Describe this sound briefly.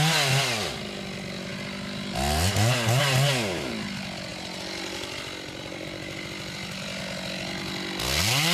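Two-stroke chainsaw cutting into the base of a large red oak trunk.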